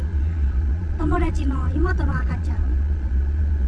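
A car engine idling, heard from inside the cabin as a steady low rumble and hum, with a woman's voice talking briefly in the middle.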